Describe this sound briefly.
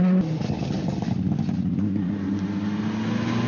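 Ford Fiesta R5 MKII rally car's turbocharged four-cylinder engine accelerating hard toward the camera, its pitch climbing and dropping back with each upshift.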